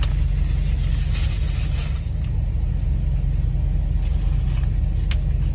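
Idling semi-truck engine, a steady low rumble, with a few faint clicks over it.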